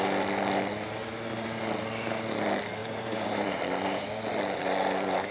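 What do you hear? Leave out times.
Small petrol engine running at varying revs.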